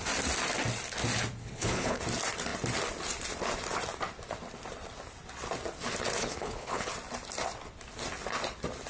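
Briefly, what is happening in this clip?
Rustling and scattered small knocks of a person moving about and handling things close to the microphone, in uneven swells.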